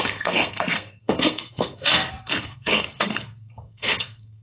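Metal spoon stirring a wet masala paste in a metal pan, scraping across the bottom in quick repeated strokes, roughly two to three a second.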